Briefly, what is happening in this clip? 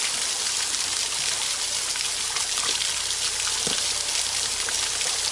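Water at full pump flow gushing out of and over a clear acrylic test tank and splashing down onto a wooden board: a steady rushing and splattering.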